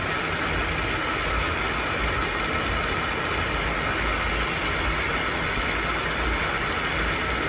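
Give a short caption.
Lynton and Lynmouth Cliff Railway's water-powered funicular car running on its rails: a steady rumble with a hiss over it, no clear rhythm or sharp knocks.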